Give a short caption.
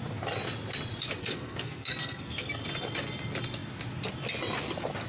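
Irregular metal clicks, knocks and scrapes of a hand tool turning the threaded screws of coil spring compressors on a shock absorber, loosening them to release the coil spring, with a few short ringing metal clinks.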